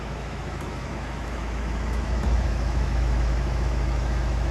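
Steady low rumble with an even hiss over it, getting somewhat louder about one and a half seconds in.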